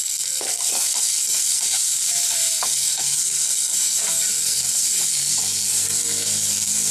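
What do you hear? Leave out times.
Garlic, onion and sliced tomatoes sizzling in hot oil in a frying pan, with scattered clinks and scrapes of a metal ladle against the pan.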